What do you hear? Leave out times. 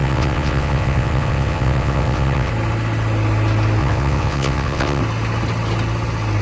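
JCB backhoe loader's diesel engine running steadily, its note growing and easing in level as the boom and bucket work.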